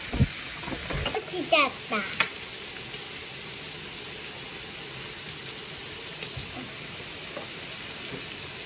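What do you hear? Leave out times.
Pork belly and mushrooms sizzling steadily on a tabletop electric griddle, with a few short knocks scattered through.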